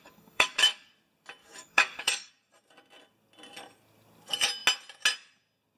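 Welded steel snowblower skids clinking and knocking against a steel workbench as they are picked up, turned over and set down by hand, a series of sharp metal clinks in small groups with quiet gaps between.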